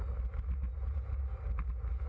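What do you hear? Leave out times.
Skateboard wheels rolling across a floor, a loud steady rumble picked up by a camera mounted on the board itself, with occasional sharp clicks.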